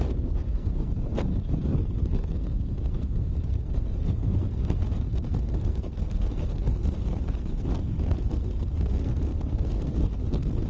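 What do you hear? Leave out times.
Loud wind roar buffeting a skydiving camera's microphone: air rushing past outside the jump plane and in freefall.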